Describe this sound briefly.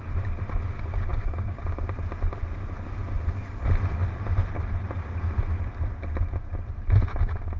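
Mountain bike descending a dirt trail at speed, heard from a helmet-mounted camera: a steady low rumble of wind buffeting the microphone and tyres on the ground, with frequent clattering knocks from the bike over bumps.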